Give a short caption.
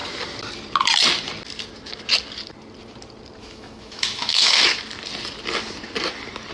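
A person biting into and chewing crunchy food.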